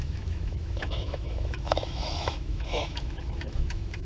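Light clicks and brief scraping of a hand tool and wires being worked inside a metal electrical disconnect box, over a steady low rumble.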